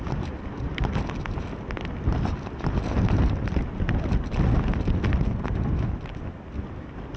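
Super Typhoon Melor's wind buffeting the microphone in heavy gusts, a deep rumble that swells through the middle and eases near the end, with many sharp ticks of wind-driven water drops hitting the camera.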